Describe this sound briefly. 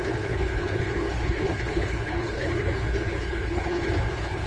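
Sunlu Terminator 3 FDM 3D printer running a print: a steady mechanical hum with a low rumble and a faint, constant high whine.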